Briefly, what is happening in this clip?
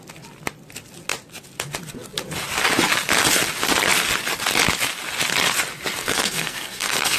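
Plastic bubble wrap being squeezed and crumpled by hand, crinkling.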